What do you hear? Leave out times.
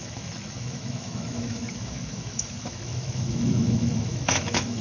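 Dough rolls frying in a pan of hot oil: a low steady rumble.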